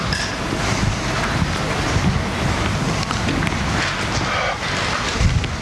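Loud, irregular rumbling and rustling noise on the microphone.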